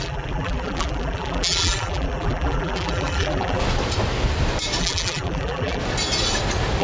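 Cooking at a scallion pancake stall: a steady low rumble with short hissing scrapes every one to three seconds, typical of a metal spatula working a hot griddle.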